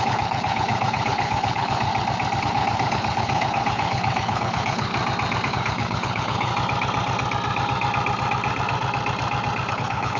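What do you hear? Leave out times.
Single-cylinder diesel engine of a 12-horsepower two-wheel power tiller running steadily with an even, rapid firing beat.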